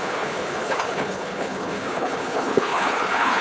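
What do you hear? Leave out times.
Case IH 9370 Steiger's diesel engine running steadily under load as the tractor pulls a disk ripper through corn stubble.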